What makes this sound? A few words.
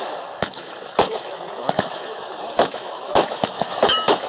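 gunfire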